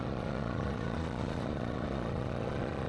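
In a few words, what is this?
ATV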